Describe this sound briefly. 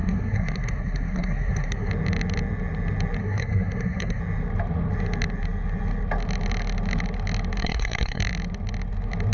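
Riding a road bike in a racing group: wind rushing over the bike-mounted camera's microphone, with tyre and road noise and frequent small clicks and knocks from the bike.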